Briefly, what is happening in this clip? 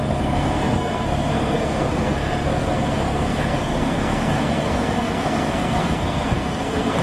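Fire engines' diesel engines running steadily at the scene, a loud constant drone with several steady tones over a low rumble.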